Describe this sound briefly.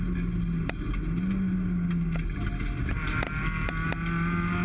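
Rally car engine heard from inside the cabin, driven hard on a stage.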